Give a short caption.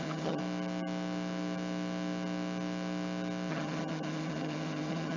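Steady electrical mains hum, a low buzz made of several steady tones, in an otherwise quiet room.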